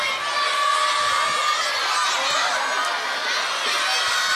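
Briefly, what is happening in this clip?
A crowd of schoolchildren shouting and cheering, many high-pitched voices overlapping in a steady din.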